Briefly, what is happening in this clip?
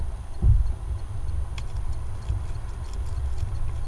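Wind rumbling on the microphone, with a few knocks and rattles as a landing net and fishing rod are handled in an inflatable kayak.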